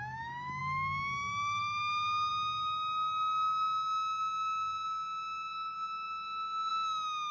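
Fire engine siren winding up over about two seconds to a steady high wail, then beginning to fall in pitch near the end.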